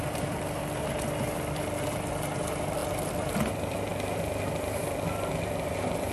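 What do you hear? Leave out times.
A machine running with a steady, even hum.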